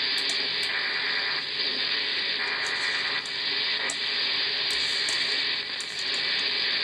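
Steady radio static hiss from an RTL-SDR receiver tuned between stations with no signal, the tuning moving across the band.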